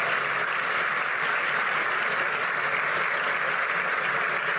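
Crowd applauding steadily, a dense, even clapping.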